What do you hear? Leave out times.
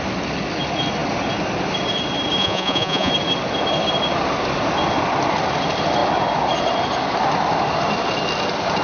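A live-steam ride-on miniature train passing.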